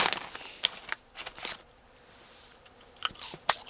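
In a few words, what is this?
snack bag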